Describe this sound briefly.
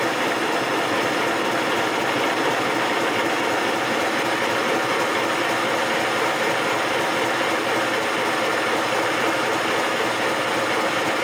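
5-inch gauge GWR 14XX live-steam model locomotive running steadily on a bench rolling road, its wheels turning on the rollers; it runs very smoothly, with all its wheel flanges bearing on the rollers.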